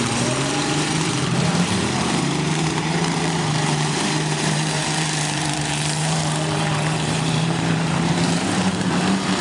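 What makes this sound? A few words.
car engine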